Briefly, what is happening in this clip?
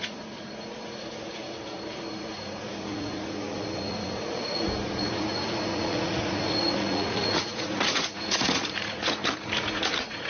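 Bissell upright vacuum cleaner running over carpet, with a steady motor hum.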